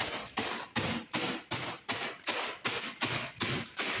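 Dry stale bread being pounded inside a plastic package on a hard surface, crushing it into breadcrumbs: steady, even blows at about two and a half a second.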